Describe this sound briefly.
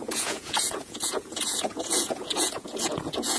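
Calf suckling milk from a rubber teat on a plastic feeder.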